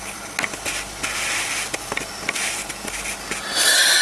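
Small handling noises in a quiet room: one sharp click about half a second in, a few fainter clicks later, and a soft rush of noise near the end.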